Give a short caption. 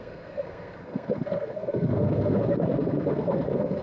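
Scuba regulator breathing underwater.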